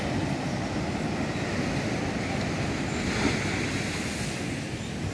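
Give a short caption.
Sea surf breaking and washing up a sandy beach: a continuous rush of water that swells louder several times as waves break.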